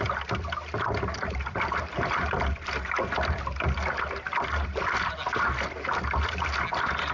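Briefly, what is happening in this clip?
Lake water splashing and gurgling against the hull of an aqu@muse sailing dinghy under sail, a continuous choppy wash of small irregular splashes over a low rumble.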